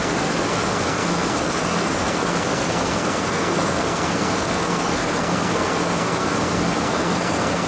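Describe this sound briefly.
A hall of Picanol weaving looms running at full production: a loud, steady, dense hiss and clatter.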